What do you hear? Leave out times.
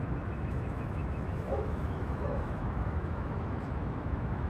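Pigeons cooing a few times, softly, over a steady outdoor background hiss.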